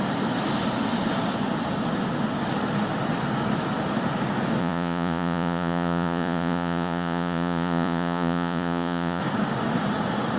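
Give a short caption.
Steady low rumble of an E5-series Shinkansen running at speed, heard inside the passenger car, even and unbroken throughout.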